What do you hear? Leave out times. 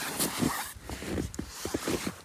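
Footsteps in snow, a series of short, irregular steps as someone walks slowly.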